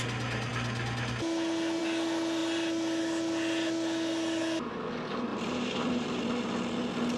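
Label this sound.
power tools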